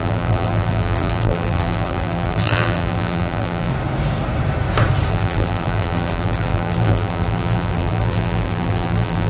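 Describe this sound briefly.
A large knife cutting through a block of raw fat on a marble counter, with scattered knocks and clicks as the blade meets the stone.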